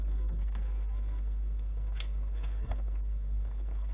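A few faint clicks and light scrapes from a SATA data cable being handled at a PC motherboard, over a steady low hum.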